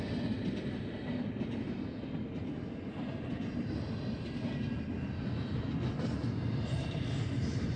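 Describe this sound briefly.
Double-stack intermodal container well cars of a freight train rolling past at track side, a steady loud rumble with a clatter of wheels over the rail joints.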